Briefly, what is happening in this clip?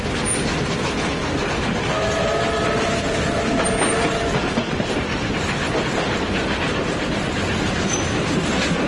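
Steam-hauled passenger train running, heard from an open carriage window: a steady rumble and clatter of the carriage wheels on the rails.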